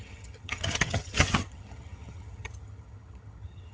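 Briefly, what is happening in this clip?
Plastic bag of dried mealworms being handled and shaken.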